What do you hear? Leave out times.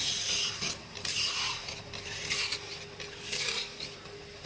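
Lathe chisel cutting into a spinning block of raw mahogany, a rasping scrape as shavings peel off.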